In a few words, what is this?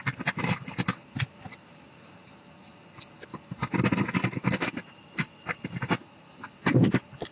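tools and parts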